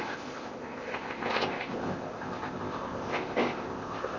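Diesel engines of JCB backhoe loaders running steadily while their buckets knock down brick walls, with sharp crashes of falling brick and debris, the loudest about three and a half seconds in.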